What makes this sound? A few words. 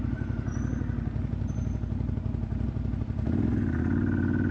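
ATV engine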